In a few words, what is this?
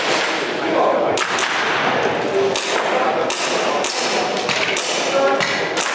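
airsoft pistol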